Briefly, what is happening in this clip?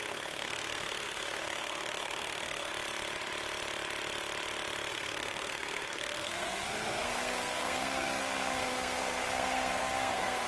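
OS FS-61 four-stroke glow model engine running on a test stand, swinging a 13x6 propeller. It runs steadily at low speed.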